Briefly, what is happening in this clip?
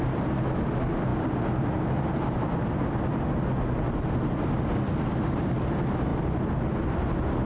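Jet airliner engines running: a loud, steady noise with a low hum underneath that holds level throughout.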